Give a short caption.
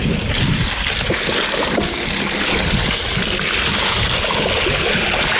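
Wind buffeting the microphone in an uneven low rumble, with scattered small knocks and clicks.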